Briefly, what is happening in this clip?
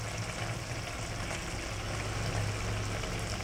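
Chicken and vegetable stir-fry sauce simmering in a wok, bubbling with small crackles over a steady low hum.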